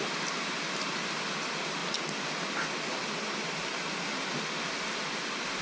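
Steady, even rainfall, with a couple of faint clicks about two seconds in.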